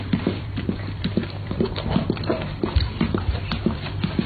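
Doberman pinscher licking and smacking its lips to work peanut butter off its nose: a soft, irregular run of wet clicks, a few a second.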